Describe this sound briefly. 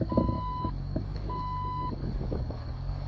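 Jeep Wrangler: a few knocks and a door slam as the driver gets in.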